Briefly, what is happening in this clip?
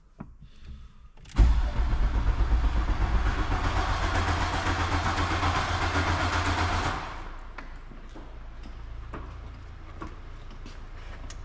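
A few clicks.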